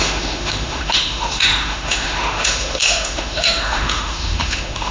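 Wet mouth smacks of a person chewing lobster meat, a sharp smack about every half second.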